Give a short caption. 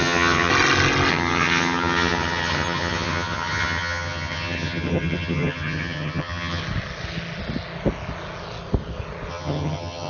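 Sabre Wing light airplane with a Corvair six-cylinder conversion engine flying past.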